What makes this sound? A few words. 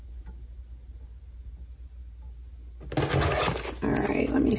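shrink wrap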